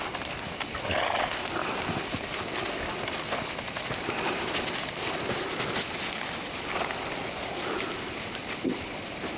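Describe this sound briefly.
A horse walking on snow-covered ground, its footfalls faint and muffled.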